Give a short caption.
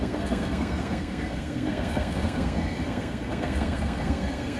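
Freight train's steel-wheeled coal hopper cars rolling steadily past, their wheels clattering over the rail joints.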